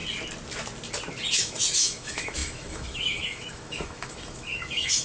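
A litter of whippet puppies nursing: short bursts of suckling and shuffling noise, the strongest about a second and a half, two seconds and five seconds in, with a few faint high squeaks between them.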